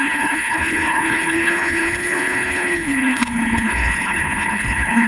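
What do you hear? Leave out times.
Speedway sidecar engine racing, heard from onboard.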